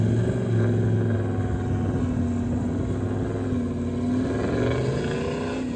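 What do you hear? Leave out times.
Toyota LandCruiser ute's engine revving hard under heavy load, towing a camper trailer through soft sand on deflated tyres with the wheels spinning.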